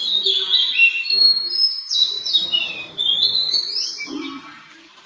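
Small birds chirping and twittering in quick rising and falling notes, dying away in the last second or so.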